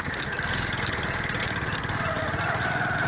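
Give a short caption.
An engine running steadily.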